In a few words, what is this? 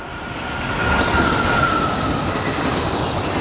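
train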